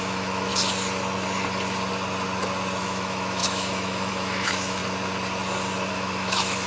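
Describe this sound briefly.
Pages of a softcover booklet being turned, heard as a few brief paper swishes.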